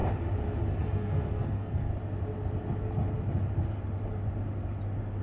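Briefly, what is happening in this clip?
Trenitalia Stadler FLIRT electric multiple unit running past close by. Its electric traction drive whines and rises in pitch as it picks up speed.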